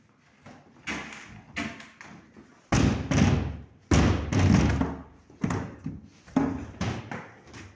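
A door being pulled and shoved by hand, banging and rattling in its frame with about a dozen irregular thuds, the heaviest in the middle.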